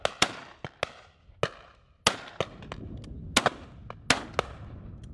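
About a dozen shotgun shots in quick, uneven succession from several guns firing at driven partridges: some close and loud, others fainter.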